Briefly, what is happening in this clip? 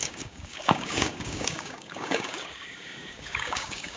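Soft footsteps and sloshing in shallow creek water, with scattered small knocks and clicks.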